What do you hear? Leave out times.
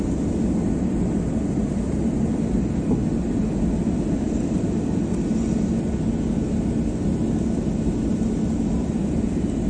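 Steady rumble of a jet airliner's engines and rushing air heard from inside the cabin, with a low steady hum running under it.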